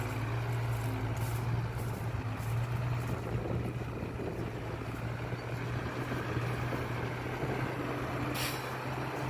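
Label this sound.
dump truck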